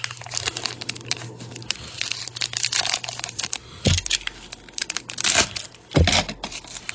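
Crinkling and crackling of a Japanese Pokémon VMAX Climax booster pack's foil wrapper being handled while being worked open. Two dull knocks come about four and six seconds in, the second the loudest.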